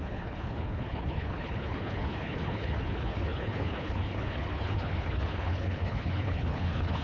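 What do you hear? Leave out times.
Airbus A350 twin-jet airliner's Rolls-Royce Trent XWB engines spooling up for takeoff.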